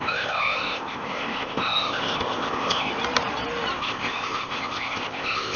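Peg Perego Case IH Magnum 12-volt ride-on toy tractor's electric drive motor and gearbox whining as it pulls away in first gear, starting suddenly under half a second in and running steadily.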